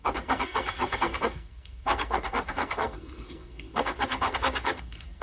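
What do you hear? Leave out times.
A coin scraping the scratch-off coating from a paper lottery scratch card in quick back-and-forth strokes, in several bursts with short pauses between them.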